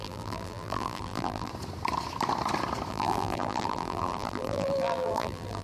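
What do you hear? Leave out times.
One-wall handball rally: a small rubber ball is slapped by hand and smacks off the concrete wall again and again, with sneakers moving on the court and players' voices.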